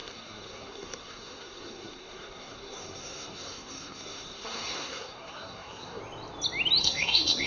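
Soft ripping of painter's tape being pulled off the roll, over a faint steady high hum. About six and a half seconds in, a bird starts a quick series of rising chirps, about three a second.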